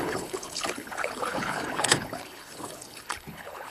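Water sloshing and bubbling around a camera held just under the sea surface, with scattered sharp pops and clicks, the strongest about two seconds in; it grows fainter toward the end.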